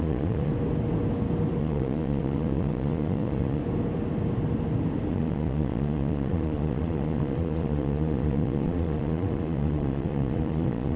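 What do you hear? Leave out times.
Cabin noise inside an Airbus A320 on final approach: steady engine drone and rushing airflow, with a constant mid-pitched hum running through it.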